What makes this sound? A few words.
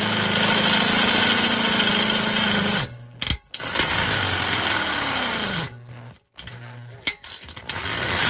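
electric drill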